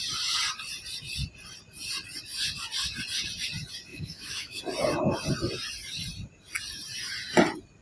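Whiteboard eraser scrubbing across a whiteboard in quick back-and-forth strokes, faint. There is one short knock near the end.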